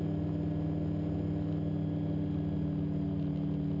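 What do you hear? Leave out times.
Xenon IV gyroplane's engine and pusher propeller droning steadily in flight, heard from inside the cockpit.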